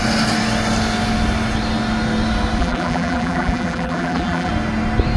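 Grapevine pruning machine running steadily, a constant engine drone with a steady hum.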